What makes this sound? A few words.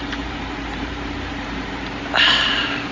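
man's voice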